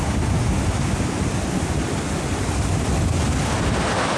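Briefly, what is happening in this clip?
Ocean surf washing onto the beach, with wind buffeting the microphone.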